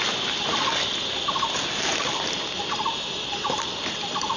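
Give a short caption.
Forest ambience: a steady high-pitched insect drone.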